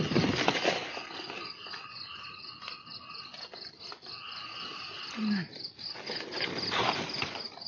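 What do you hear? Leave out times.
Night-time insect chorus, with crickets trilling steadily in a fast high pulsing trill. A few brief rustles and scrapes of digging in leaf litter come through it.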